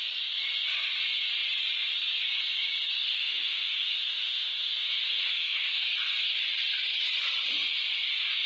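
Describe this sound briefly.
Breaded chicken pieces deep-frying in hot oil.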